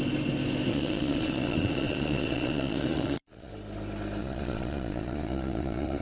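Fishing boat's engine running steadily under way, a low hum of several steady tones with wind and water hiss over it. It breaks off for a moment about halfway through and comes back duller, with less hiss.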